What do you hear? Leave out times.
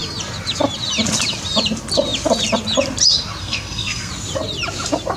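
Hen clucking repeatedly in low notes while chicks peep constantly in short, high, falling notes.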